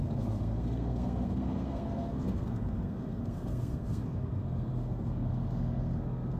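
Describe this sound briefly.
Car engine and tyre noise heard from inside the cabin as the car pulls away from a stop and accelerates, the engine note rising and dipping as it picks up speed.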